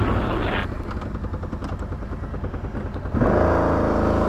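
ATV engine running, dropping to a quieter low rumble after about a second and a half, then revving up again about three seconds in.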